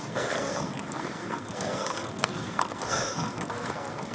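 Bicycle climbing a paved road, with scattered clicks and rattles from the bike and the handheld camera and soft, repeated swells of the tired rider's heavy breathing.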